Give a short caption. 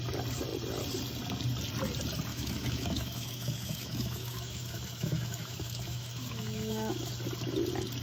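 Kitchen faucet running steadily, its stream splashing through a plastic dishwasher filter and onto a stainless steel sink.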